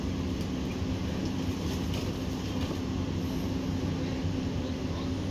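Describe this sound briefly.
Komatsu PC200 hydraulic excavator's diesel engine running under load.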